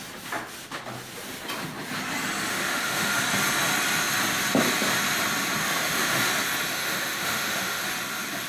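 Wooden canoe gunwales being sanded: a few light rubbing strokes at first, then a steady, loud hiss of sanding from about two seconds in that cuts off at the end. A single sharp knock comes about halfway through.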